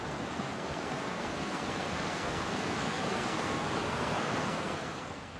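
Shallow mountain stream rushing over a bed of stones, a steady noise that grows fainter about four and a half seconds in.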